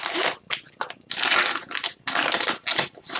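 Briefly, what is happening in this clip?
Foil hockey-card pack wrappers being handled and crumpled.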